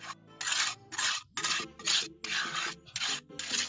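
Steel trowel scraping and smoothing wet cement mortar in a wooden mould, a series of short strokes about two a second, as the top of a concrete interlock tile is levelled off.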